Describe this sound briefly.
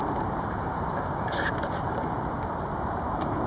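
Steady, faint outdoor background noise: an even rumble with a few faint ticks scattered through it.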